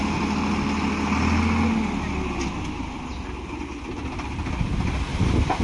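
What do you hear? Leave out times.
Tractor engine running with a steady drone while the hydraulic tipping trolley rises.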